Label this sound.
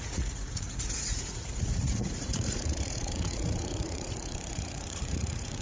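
ambience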